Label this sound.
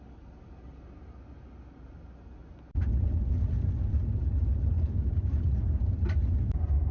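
van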